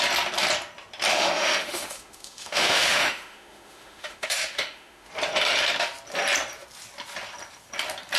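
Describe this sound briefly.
Metallic clinks and rattles from a MotoMaster two-and-a-half-ton hydraulic floor jack and its steel handle as the jack is set under a car's side rail.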